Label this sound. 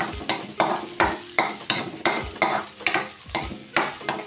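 stir-frying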